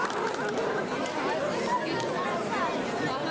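A crowd of children chattering and calling out at once, many high voices overlapping with no single one standing out.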